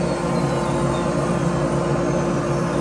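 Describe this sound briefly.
High-speed rotary grinder whining steadily as it cuts the ports of a Stihl 461 chainsaw cylinder.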